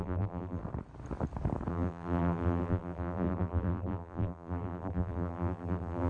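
Loud, gusty wind buffeting the microphone while travelling along a road, a rumbling noise that rises and falls in quick gusts.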